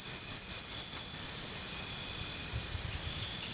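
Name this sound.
insects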